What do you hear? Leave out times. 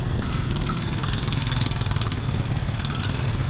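A metal spatula scraping and tapping on a large flat griddle as cubes of fried flour cake are stirred and turned in hot fat, with a few sharp clicks from the spatula. A steady low engine-like hum runs underneath and is the loudest sound.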